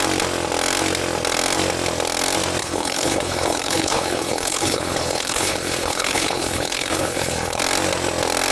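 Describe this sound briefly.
Royal Enfield Bullet 350 ES single-cylinder engine running through a short open exhaust pipe instead of the stock silencer, really loud. It idles.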